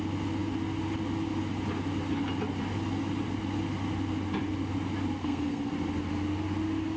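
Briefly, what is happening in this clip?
JCB JS200 crawler excavator's diesel engine running steadily under hydraulic working load.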